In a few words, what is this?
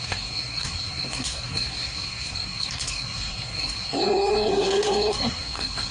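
animal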